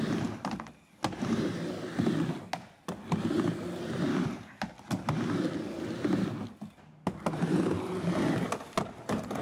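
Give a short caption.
Skateboard rolling back and forth on a plywood quarter-pipe ramp.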